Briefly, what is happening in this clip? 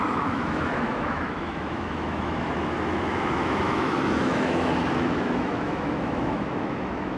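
Road traffic passing.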